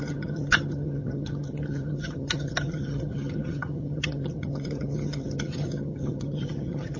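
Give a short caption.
A cat crunching dry kibble: a long run of small crisp crunches and clicks.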